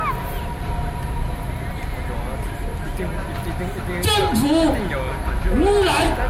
Antinuclear Civic Forum, Energy experts are well-known speech, Sony PCM D50 + Soundman OKM II
中正區 (Zhongzheng), 台北市 (Taipei City), 中華民國